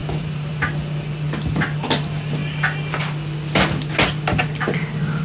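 Irregular light clicks and taps from hands working boilie dough and setting rolled bait balls down on a tray, over a steady low hum.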